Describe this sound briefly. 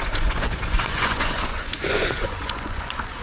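Mountain bike ridden down a snowy trail: tyres rolling over snow and wooden features, with the chain and frame rattling and knocking over the bumps.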